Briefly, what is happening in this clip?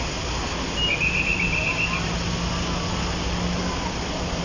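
Outdoor traffic noise: a low, steady engine hum under a wash of noise.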